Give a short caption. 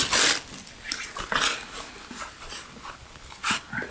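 Clear plastic packaging bag crinkling and rustling as a fabric carrying pouch is pulled out and handled.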